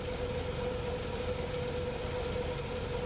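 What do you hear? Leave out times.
Fishing boat's engine running steadily: a constant low rumble with a steady whining tone over it.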